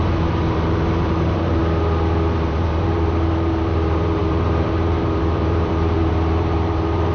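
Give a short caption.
Single-engine light aircraft's piston engine and propeller at takeoff power, a loud, steady drone heard from inside the cockpit through the takeoff roll and initial climb.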